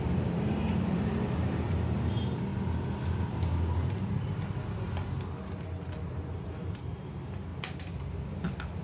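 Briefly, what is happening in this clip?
Steady low rumble of motor-vehicle engines and traffic. A few sharp clicks and knocks come from a plastic motorcycle instrument cluster being handled and taken apart.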